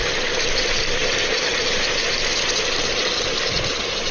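Mountain river rushing: a steady, unbroken hiss of flowing water.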